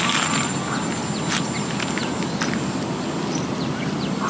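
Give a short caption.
A radio-controlled model airplane's motor droning faintly as it flies overhead, under steady low outdoor background noise.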